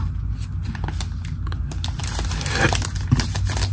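Sealed foil trading-card packs faintly crinkling and rustling as they are handled and shuffled by hand.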